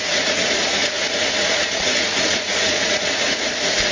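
Steam hissing steadily from the nozzle of a Signora electric steam cooking pot as its steam generator runs, with a faint steady tone under the hiss.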